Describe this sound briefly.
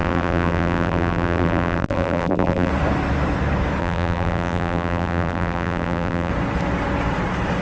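Kobelco hydraulic excavator working: its diesel engine and hydraulics running under load while it digs and swings a bucket of soil, the engine note swelling and easing as the arm moves.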